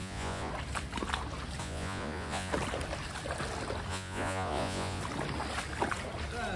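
Footsteps wading through shallow floodwater, with irregular sloshing splashes over a steady wash of outdoor noise.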